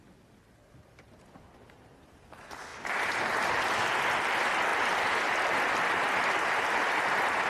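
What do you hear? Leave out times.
Audience applauding.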